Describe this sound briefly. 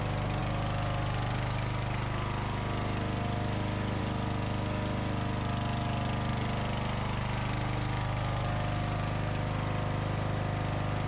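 Toro LX460 lawn tractor's engine running steadily.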